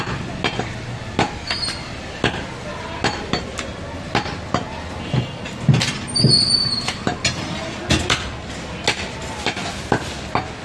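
Heavy butcher's cleaver chopping through goat meat and bone onto a wooden stump block: a run of sharp, unevenly spaced chops, about two a second.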